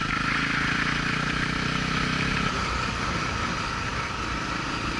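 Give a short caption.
Voge 300 Rally's single-cylinder engine running on the move, its note rising and falling with the throttle.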